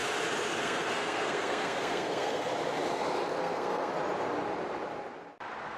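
Amtrak Acela Express trainset rolling past close by, the noise of its rear power car and wheels on the rails fading as it moves away. The sound cuts off suddenly about five seconds in, giving way to quieter station background.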